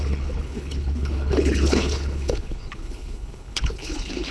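Water trickling and splashing around an inflatable canoe as it is paddled, with a few sharp knocks. A low steady hum under it cuts off about halfway through.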